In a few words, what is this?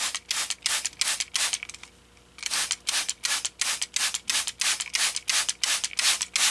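spray bottle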